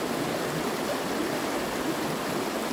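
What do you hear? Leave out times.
A river running over rocks, making a steady rushing sound.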